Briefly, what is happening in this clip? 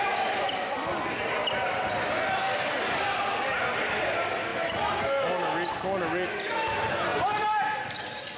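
A basketball bouncing on a hardwood gym court amid overlapping voices and shouts of players and onlookers, all echoing in a large gym.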